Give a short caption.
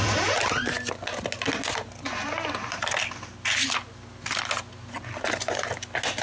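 Paper being folded and creased by hand, an irregular run of crinkles, rustles and light clicks.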